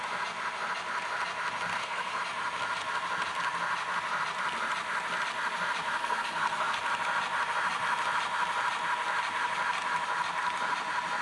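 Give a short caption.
Model train running on its track: a steady hum with a fast, fine ticking.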